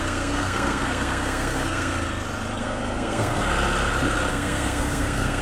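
Arctic Cat 700 cc ATV engine running while riding a trail, picking up revs and growing louder a little past halfway through.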